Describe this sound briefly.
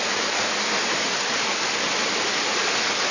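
Small mountain stream rushing and splashing over boulders in a steady, even rush of water.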